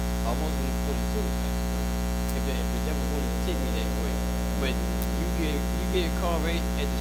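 Steady electrical mains hum with a stack of overtones, under faint, quiet speech.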